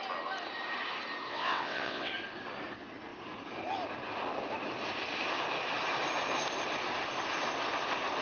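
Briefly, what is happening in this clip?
Boeing 717-200's twin Rolls-Royce BR715 rear-mounted turbofans spooling up in reverse thrust during the landing rollout.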